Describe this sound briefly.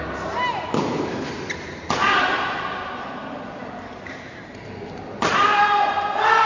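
Badminton doubles rally in an indoor hall: sharp racket strikes on the shuttlecock and shoes thudding on the court, ringing in the hall.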